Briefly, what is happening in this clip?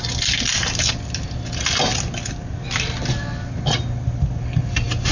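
Dry onion skin crackling and tearing as it is peeled off by hand.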